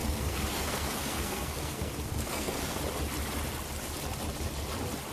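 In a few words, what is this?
wind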